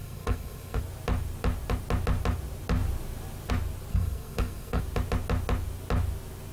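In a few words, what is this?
clicks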